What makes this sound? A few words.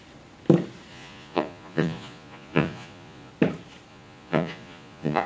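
high heels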